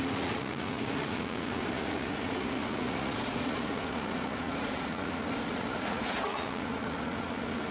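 SNCF Y 8000-class diesel-hydraulic shunting locomotive idling steadily at close range. A brief hiss comes about five and a half seconds in.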